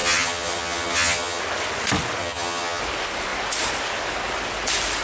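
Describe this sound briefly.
A shallow stream running with a steady rush, over which come about six short, sharp snaps and rustles of woody brush and stems being broken and pulled by hand.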